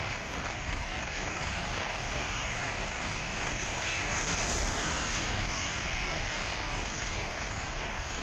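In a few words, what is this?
rain and waterfall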